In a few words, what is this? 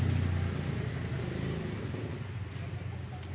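traffic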